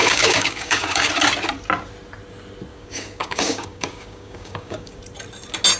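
Wire whisk beating thin pancake batter in a plastic bowl, a fast run of clicks and scrapes against the bowl that stops about one and a half seconds in with a sharp click. A few faint knocks and rustles follow, with one more click near the end.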